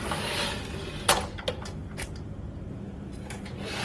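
Bi-folding cabinet door on HG-JC70 centre hinges being pulled open: a faint rubbing swish as the panels move and fold, three light clicks between about one and two seconds in, then another swish.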